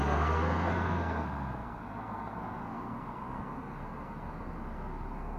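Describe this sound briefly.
Cars passing by on a road.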